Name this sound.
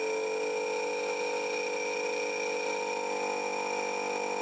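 appliance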